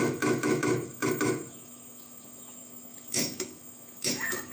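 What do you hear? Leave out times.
Metal ladle knocking against a large aluminium cooking pot.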